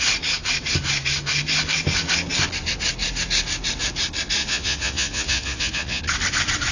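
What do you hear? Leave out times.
Hand sanding the edges of a 2.4 mm Kydex sheath with folded blue sandpaper: a quick, steady back-and-forth scratchy rubbing of abrasive on hard plastic.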